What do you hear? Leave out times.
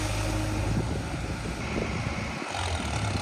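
Diesel tractor engine running steadily, a low drone that cuts abruptly between clips several times.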